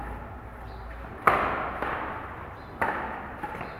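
Badminton rally: racket strings hitting the shuttlecock about every second and a half, three sharp pings, each followed by a short ringing echo.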